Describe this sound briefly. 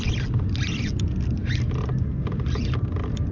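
Steady low rumble throughout, with irregular short scratchy and clicking bursts from a spinning reel being cranked while a hooked fish is fought on a bent rod.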